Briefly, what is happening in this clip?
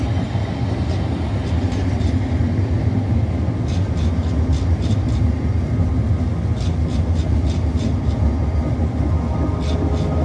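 Class 707 electric multiple unit passing through the platform: a steady heavy rumble with repeated sharp clacks of the wheels over rail joints.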